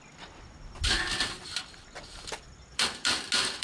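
Sharp metallic taps as a hand crimping tool knocks an aluminum border strip, four quick taps near the end, seating the strip so the mitered corners of the screen frame meet. A shorter clatter of handling comes about a second in.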